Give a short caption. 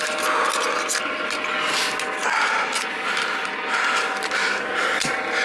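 Clothing and gear rubbing and shuffling against a body-worn camera's microphone.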